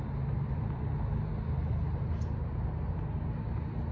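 Steady low rumble of background road traffic, with one brief faint high chirp about two and a half seconds in.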